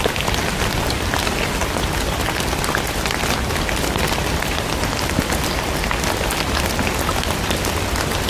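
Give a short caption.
Rain falling on woodland leaves: a steady hiss of rainfall with many separate drops heard as short, sharp ticks.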